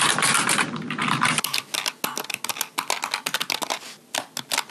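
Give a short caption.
Typing on a backlit Logitech keyboard.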